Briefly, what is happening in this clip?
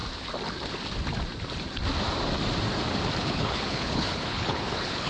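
Surf washing in around a fishing kayak in the shallows: whitewater rushing and churning, with wind buffeting the microphone.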